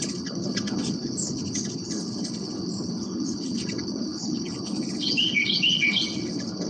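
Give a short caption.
Steady high-pitched insect trilling.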